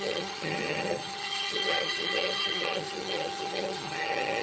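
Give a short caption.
CNC spindle running with a steady whine while its cutter mills a turret-board blank.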